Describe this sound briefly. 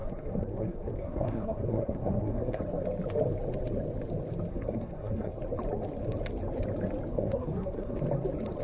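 Steady muffled underwater noise with bubbling, picked up by a camera under water on a scuba dive.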